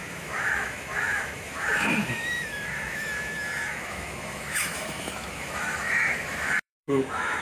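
Crows cawing faintly several times. A thin steady whistled note is heard for about a second and a half near the middle, and there is a sharp click about four and a half seconds in.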